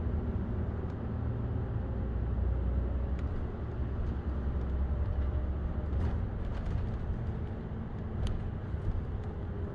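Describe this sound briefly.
Mitsubishi Fuso Aerostar (2PG-MP38FK) city bus running, heard from the front seat inside the cabin.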